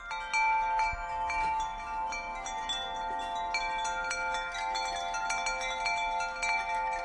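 Chimes tinkling: many light metallic strikes over a dense cluster of steady ringing tones.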